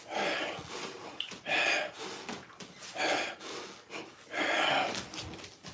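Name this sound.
breathing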